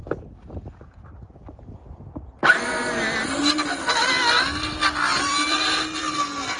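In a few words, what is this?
circular saw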